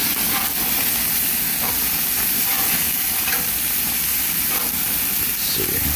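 Beef burger patties sizzling on a hot grill grate over open flames: a steady frying hiss with a few faint ticks.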